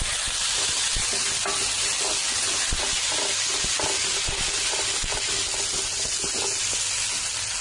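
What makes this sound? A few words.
frying food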